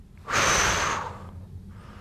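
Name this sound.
breathing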